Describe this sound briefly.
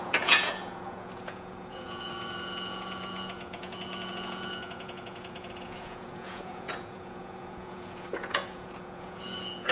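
Scattered metal clinks and knocks of tongs and a steel knife blade being worked in a leg vise to straighten it.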